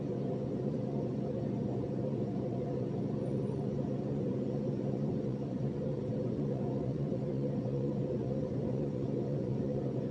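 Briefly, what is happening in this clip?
Dump truck under way, a steady engine and road rumble with a steady low hum, heard from inside the cab.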